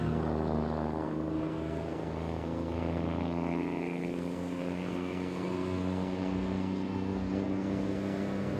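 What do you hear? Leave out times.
Heavy show trucks driving off past, their engines running loud through open exhaust pipes, with air horns sounding in long blasts.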